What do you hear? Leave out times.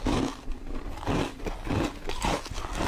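A person biting into and chewing foam ice (frozen aerated ice) close to the microphone: a steady run of crisp crunches and crackles, one after another.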